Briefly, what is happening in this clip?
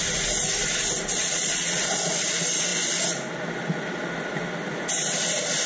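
Compressed-air spray gun hissing in three trigger pulls.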